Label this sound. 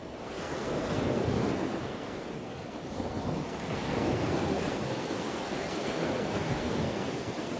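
ocean waves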